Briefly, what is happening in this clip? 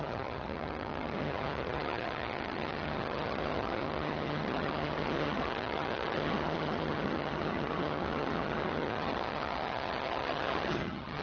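Shallow river riffles rushing and splashing around a kayak as it runs through the rapids, with wind buffeting the microphone.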